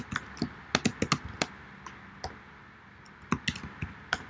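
Typing on a computer keyboard. A quick run of keystrokes, a short pause with a single stroke, then a second short run near the end.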